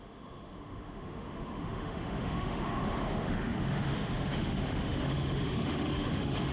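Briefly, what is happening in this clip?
Jet airliner flying low on approach to land, growing steadily louder, with a high whine over a low drone.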